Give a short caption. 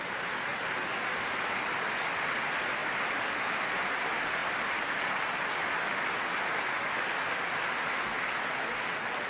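Audience applauding.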